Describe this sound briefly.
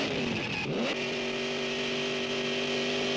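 Alfa Romeo 159 Alfetta's supercharged straight-eight racing engine running hard.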